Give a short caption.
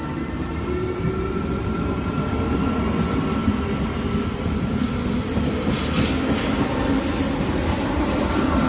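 NS Sprinter electric multiple unit pulling away and passing close by, its traction motors whining and rising in pitch as it accelerates. It grows louder as it goes past.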